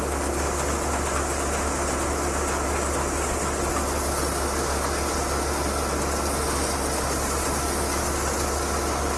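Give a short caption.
Peanut thresher and the engine driving it running steadily under load as bundles of peanut plants are fed in: a loud, unbroken low drone with several steady tones above it.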